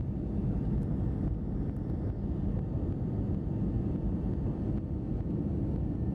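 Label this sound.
jet engine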